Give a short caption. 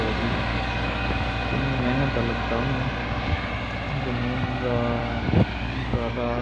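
Farm tractor's diesel engine running steadily under load as it pulls a tined cultivator through dry soil.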